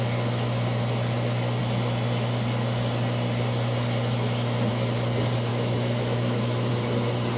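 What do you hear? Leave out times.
Steady low hum with a light hiss from aquarium equipment such as a filter or pump running.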